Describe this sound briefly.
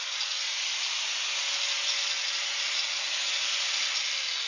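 Angle grinder grinding a rusty square steel tube.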